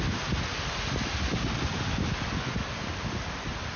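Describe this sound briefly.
Very heavy rain pouring steadily onto a road, with cars hissing through the standing water.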